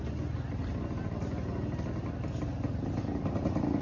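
Small motorcycle engine running steadily at low speed, its fast low firing rhythm constant and getting a little louder near the end.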